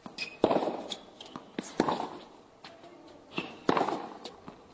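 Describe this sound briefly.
Tennis rally on a hard court.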